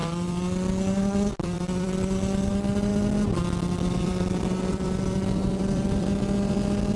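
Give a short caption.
Husqvarna TE 125's single-cylinder two-stroke engine, with an owner-upgraded head and exhaust, pulling hard up through the gears.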